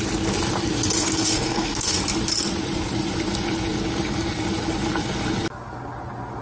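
A stainless pot of water at a rolling boil, bubbling steadily, with a few short crackling bursts between about one and three seconds in as dry spaghetti is lowered into it. About six seconds in the sound cuts abruptly to a quieter, steadier noise.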